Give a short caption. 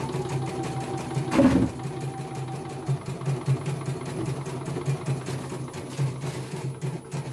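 CNY E900 computerized embroidery machine stitching lettering, a rapid, even run of needle strokes with the hoop stepping under it, on a test run after being repaired from a total failure.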